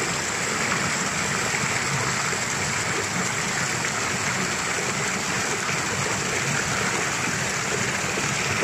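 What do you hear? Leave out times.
Shallow stream running over rocks: a steady rush of flowing water.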